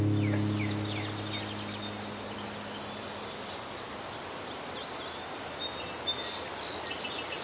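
Rural outdoor ambience: a steady high insect drone with many short, quick bird chirps scattered through it.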